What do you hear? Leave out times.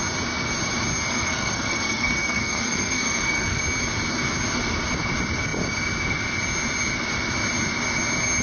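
Steady jet turbine whine and rush from an Antonov An-124 running on the ground, with several high whine tones held level.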